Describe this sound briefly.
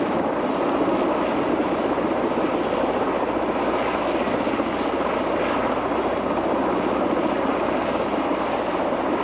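A single-rotor helicopter flying overhead, its engine and rotor making a steady, unbroken noise.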